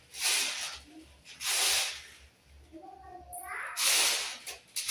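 Dried chickpeas swishing and rattling across a metal tray as they are swirled by hand to be picked over, in about three long sweeps with pauses between.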